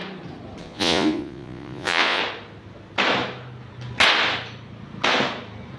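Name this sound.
whip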